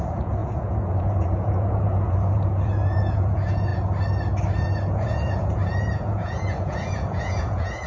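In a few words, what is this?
bird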